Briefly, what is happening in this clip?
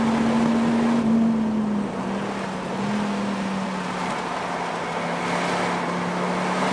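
Dodge Viper X10's V10 engine heard from inside the cabin on a hard track lap.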